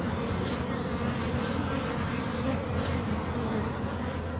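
A crowd of Asian honeybees (Apis cerana) on an open brood frame, humming steadily.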